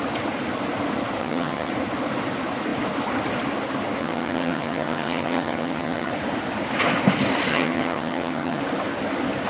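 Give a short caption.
River water flowing steadily.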